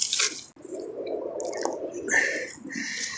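Serrated hand digging tool scraping and cutting into soil and tree roots in a hole, with irregular crunching of dirt and one sharp click about half a second in.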